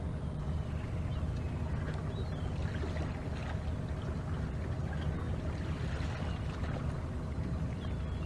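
Steady low drone of a fishing boat's engine running at cruising speed, with a thin steady tone running through it and a few faint short chirps above it.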